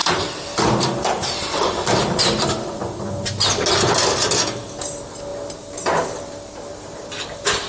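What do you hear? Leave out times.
Automatic CNC wire bending and welding machine working through its forming cycles: quick metallic clicks, knocks and clatter from the bending head and clamps as steel wire is shaped into oval rings.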